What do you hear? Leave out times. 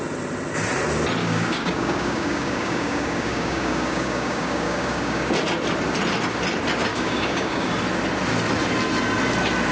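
Caterpillar E70B excavator's diesel engine running steadily.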